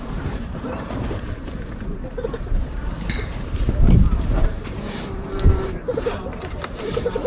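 Outdoor background of distant voices over a low rumble, with two dull thumps about halfway through.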